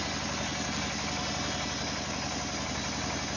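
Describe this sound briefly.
Band sawmill's engine running steadily.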